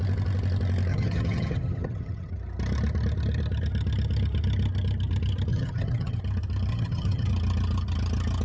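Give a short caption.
Ferguson tractor engine running, heard from the driver's seat.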